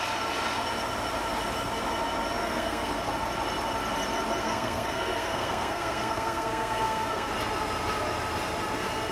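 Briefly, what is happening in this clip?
Class 66 diesel-electric locomotive passing with its two-stroke diesel engine running, joined by steady, high-pitched wheel squeal from the rails.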